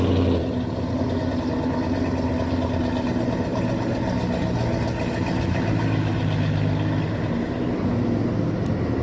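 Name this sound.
car engine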